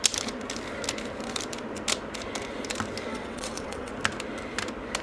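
Irregular plastic clicks and clacks of a mirror cube's layers being twisted by hand, a few sharper snaps among them, over a steady hiss.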